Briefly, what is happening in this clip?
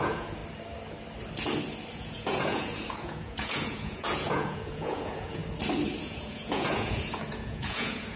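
Automatic shrink-wrap machine cycling.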